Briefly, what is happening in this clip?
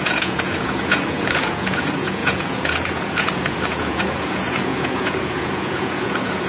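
Irregular light clicks and taps of a plastic phone chest mount's clamp and joints being handled and adjusted, scattered throughout.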